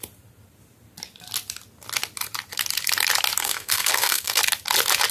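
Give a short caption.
Shiny plastic wrapper of a mini Beng-Beng chocolate wafer bar crinkling and tearing as it is opened by hand. The crackling comes in two long spells, with a few separate crinkles between them.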